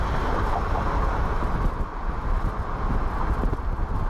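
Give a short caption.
Car driving: steady engine and road noise heard from inside the cabin.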